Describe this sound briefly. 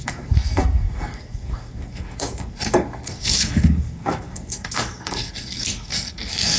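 Scissors snipping at a plastic zip tie and hands handling a ribbon cable in a metal electric-fireplace housing.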